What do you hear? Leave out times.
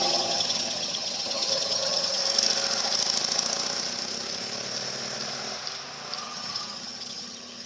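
A car and motorcycles driving through a shallow ford one after another, their wheels throwing up water in several loud rushing splashes.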